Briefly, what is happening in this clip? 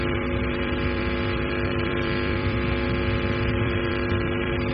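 Steady electrical mains hum, a buzzy stack of even tones that holds unchanged.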